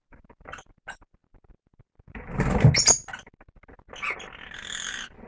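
Peach-faced lovebirds: a loud burst of flapping wings and high chirps about halfway through, then a shorter spell of high chirping and rustling near the end.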